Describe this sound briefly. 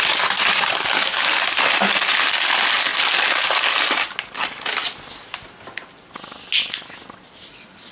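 Crumpled paper packing rustling and crinkling as hands dig through a cardboard parcel.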